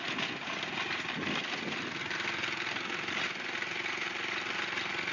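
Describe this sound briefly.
Motor vehicle engine running steadily on the move, heard from on board, with tyre and wind noise from driving over a gravel road.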